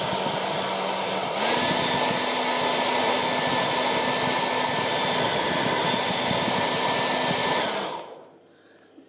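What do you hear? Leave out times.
Handheld hair dryer blowing hot air at close range: a steady rushing hiss with a motor hum.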